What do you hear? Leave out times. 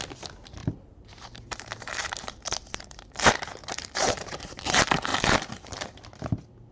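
Trading-card pack wrappers, 2018 Panini Classics football packs, being torn open and crinkled by hand. The crackling and rustling comes in repeated bursts with short pauses between them.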